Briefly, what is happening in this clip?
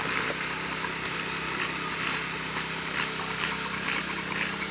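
A steady motor or engine hum that does not change.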